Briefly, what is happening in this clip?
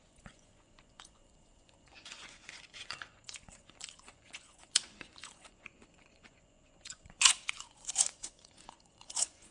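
Close-up ASMR eating sounds of a person eating a rice-and-curry meal by hand: quiet, scattered mouth clicks and chewing. Late on comes a short run of much louder, crisp crunches.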